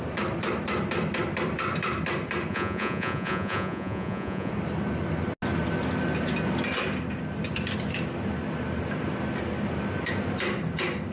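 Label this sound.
hammer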